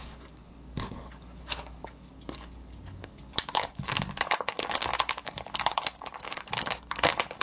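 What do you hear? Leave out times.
Kitchen handling sounds.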